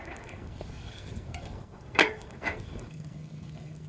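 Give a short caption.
A spoon stirring pancake batter in a clear cup, clinking and scraping against the sides in several quick bursts, with a sharp click soon after.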